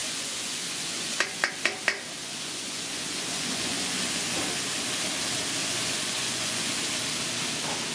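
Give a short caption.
Sliced onions sizzling on a hot flat-top griddle, a steady frying hiss.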